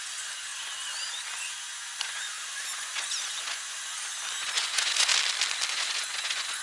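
Outdoor ambience of small birds chirping over a steady high hiss, with a louder, denser high-pitched chatter about four and a half seconds in.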